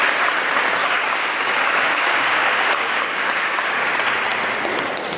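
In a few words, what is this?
applause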